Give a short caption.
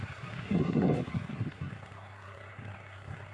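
Tractor engine running steadily with a constant low hum.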